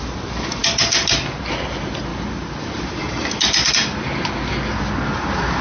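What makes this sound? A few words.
torque wrench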